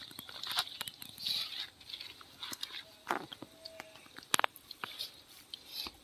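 Hands working wet masala marinade into raw chicken: soft squelching and sticky smacking, with scattered small clicks and one sharper click about four and a half seconds in.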